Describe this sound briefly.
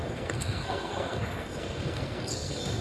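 Basketballs bouncing on a hardwood gym floor during a game, with players' voices and shouts echoing in the large hall.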